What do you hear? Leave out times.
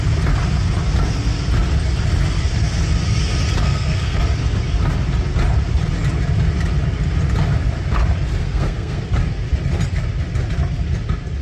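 Heritage railway passenger coaches rolling past at low speed.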